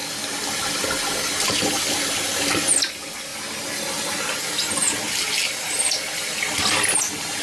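Kitchen tap running into a stainless steel sink while a baby white-faced capuchin moves and splashes in the water. Several short high-pitched squeaks come through over the running water.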